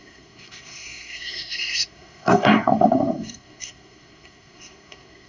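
A faint light scrape of a knife blade on a ceramic sharpening stone. About two seconds in, a single knock as the stone is set down on a wooden table, dying away within a second.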